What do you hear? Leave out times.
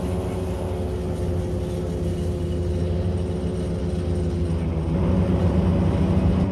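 Airboat engine and propeller running steadily at cruising speed, with a hiss over the engine note, which shifts slightly a few times.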